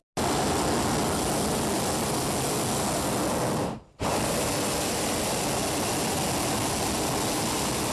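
Hot air balloon's propane burner firing: a loud, steady roar that drops out briefly twice.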